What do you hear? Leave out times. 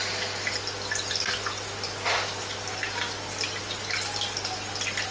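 Water dripping and trickling in a home aquarium, with many small drips scattered throughout over a steady low hum.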